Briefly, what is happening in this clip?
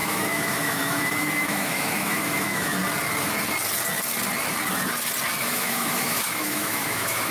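Shark Rotator upright vacuum cleaner running steadily over carpet.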